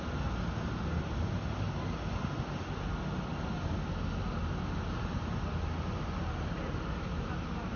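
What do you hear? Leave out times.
Steady mechanical drone of aircraft and ground equipment on an airport apron.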